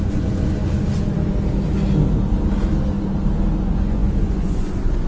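LiAZ-6213.22 articulated city bus heard from inside the passenger cabin while it drives: a steady low rumble of engine and road noise with an even drone underneath, and no sudden events.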